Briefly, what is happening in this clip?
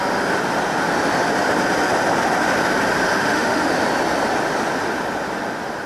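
Motorcycle engine of a 2003 Yamaha YZF600R Thundercat, an inline-four, pulling away with a rising pitch, under wind and road noise.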